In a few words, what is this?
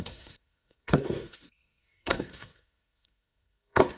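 wooden poles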